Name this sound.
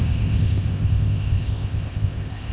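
rocket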